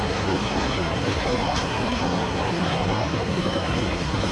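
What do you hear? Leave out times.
Loaded log freight train rolling past, its wagons' wheels running over the rails.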